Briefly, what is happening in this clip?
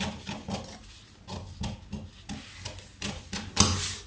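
Scissors snipping through paper pattern pieces in quick runs of short cuts, with paper rustling and sliding as the pieces are handled.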